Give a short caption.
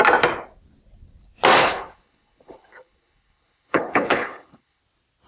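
Feather boards and a wooden workpiece being set down and positioned on a table saw's cast-iron top: a series of separate knocks and clacks.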